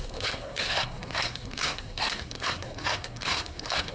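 Wooden pepper mill grinding peppercorns: repeated twisting strokes, about three crunchy grinds a second.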